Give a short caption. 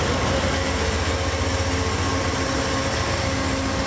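Metra bilevel commuter coaches rolling past, wheels clicking over the rail joints.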